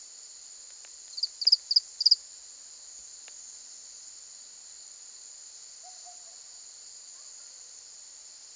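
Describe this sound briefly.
Steady, high-pitched, cricket-like insect chorus.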